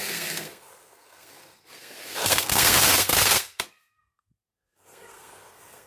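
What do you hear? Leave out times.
A chain of matchsticks catching fire head after head, a fizzing, crackling hiss.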